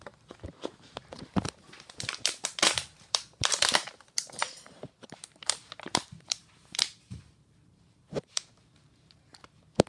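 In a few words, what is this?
plastic bottle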